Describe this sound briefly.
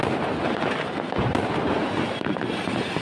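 Aerial fireworks bursting in the sky: a near-continuous barrage of bangs and crackling.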